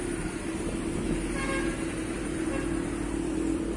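Motorcycle engine running steadily on the move, with road and wind noise. A short vehicle horn toot sounds about one and a half seconds in.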